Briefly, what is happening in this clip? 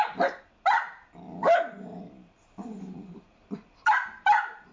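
A pet dog barking in rapid bursts of sharp barks, in several bouts with short pauses between, set off by the sound of the fireworks.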